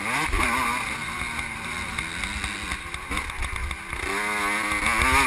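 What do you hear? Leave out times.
A vintage 125cc two-stroke motocross bike's engine under race load, revving up high and dropping back over and over as the rider accelerates and shifts. A few sharp thumps come from the bike hitting bumps.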